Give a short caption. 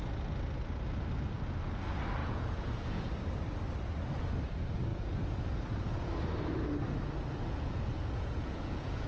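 Steady low rumble of road and wind noise from a moving vehicle.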